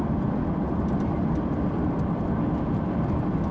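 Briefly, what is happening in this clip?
Steady road noise inside a moving vehicle's cabin: engine, tyres and wind.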